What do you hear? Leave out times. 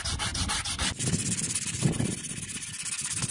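Abrasive paper rubbing on the steel blade of a hand-made karambit, cleaning off the dark scale left by tempering.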